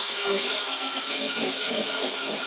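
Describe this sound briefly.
A chisel scraping and prying bark off a log in irregular strokes.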